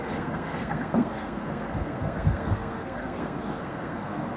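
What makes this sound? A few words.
background noise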